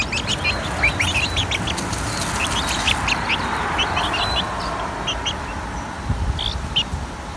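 Young chicks peeping over and over in short, high, falling cheeps while they scratch and dust-bathe in dry leaves and soil, with a soft rustling of the leaves, strongest mid-way.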